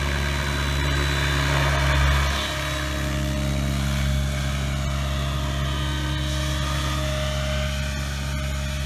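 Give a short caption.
Align T-Rex 700E electric RC helicopter in flight: the rotor's steady drone under a high motor-and-gear whine.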